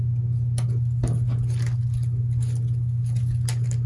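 Soft, scattered clicks and rustles of small paper pieces being handled and placed on a card, over a steady low hum.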